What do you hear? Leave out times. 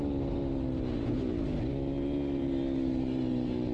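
Thumpstar 140 pit bike's single-cylinder four-stroke engine heard from the rider's seat while riding.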